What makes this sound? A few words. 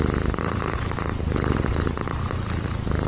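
cat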